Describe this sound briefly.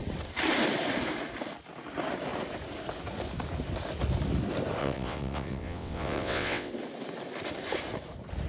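Wind buffeting the microphone of a camera carried by a skier going downhill, mixed with the hiss and scrape of skis on packed snow.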